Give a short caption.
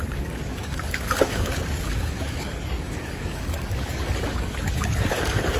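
A steady low rumble of wind buffeting the microphone over churning spillway water.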